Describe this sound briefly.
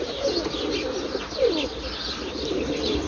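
A flock of domestic pigeons cooing continuously, with higher-pitched chirping over the top.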